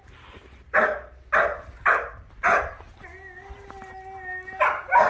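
A dog whining, then barking: four single barks about half a second apart, a second high whine, and a quicker run of barks near the end.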